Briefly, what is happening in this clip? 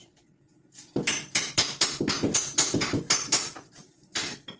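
Metal tools and hardware clattering.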